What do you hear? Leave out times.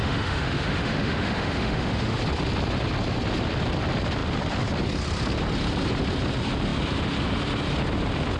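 Rental go-kart engine running at racing pace, its pitch rising and falling as the revs change through the corners, under a heavy, steady rush of noise.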